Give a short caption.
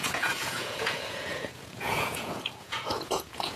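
Close-up eating sounds: a person chewing fried chicken, with short wet clicks and smacks.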